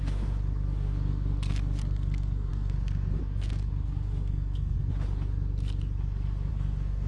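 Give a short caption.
A vehicle engine idling steadily, with scattered clicks, scrapes and rustles of metal patio chairs and their cushions being handled.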